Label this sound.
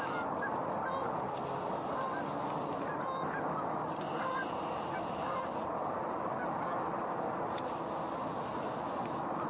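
goose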